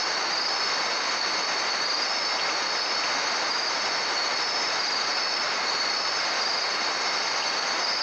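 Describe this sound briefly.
Rainforest insects chirring.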